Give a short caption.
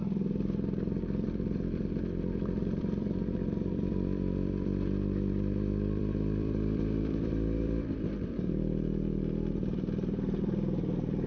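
Vespa PX 150's two-stroke single-cylinder engine running under way through a DRC Victory Racing aftermarket exhaust, a steady loud drone.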